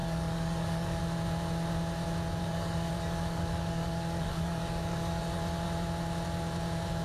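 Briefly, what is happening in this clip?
1999 Yamaha YZF-R6 600 cc inline-four engine heard onboard in a tunnel.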